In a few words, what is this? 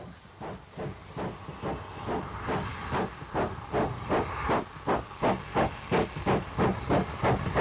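steam locomotive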